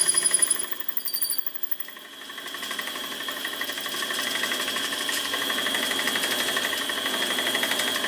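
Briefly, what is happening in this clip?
Benchtop mini lathe running steadily while a drill bit in the tailstock chuck is fed into the spinning part, boring out a hole to the size for a pipe tap.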